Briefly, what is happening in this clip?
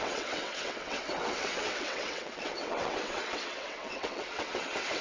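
Grain hopper wagons of a freight train rolling past close by, their steel wheels clattering steadily on the rails.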